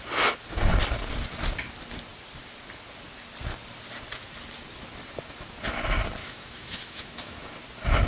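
A few brief, faint kitchen handling sounds: rustles and light knocks, with a soft thud about a second in and another near the end.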